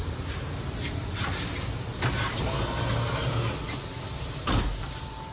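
Footsteps and a low rumble of movement as someone walks through a train car's vestibule into its passenger cabin, with scattered light clicks and one sharp knock about four and a half seconds in.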